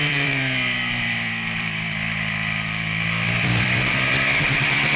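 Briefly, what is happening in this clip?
Race motorcycle engine at high revs, heard onboard. It winds up through the gears.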